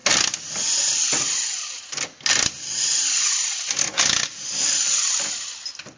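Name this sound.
power screwdriver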